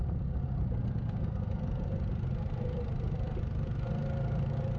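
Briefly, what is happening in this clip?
Yamaha Grizzly 700 ATV's single-cylinder four-stroke engine running steadily at trail speed, its pitch rising and falling a little with the throttle.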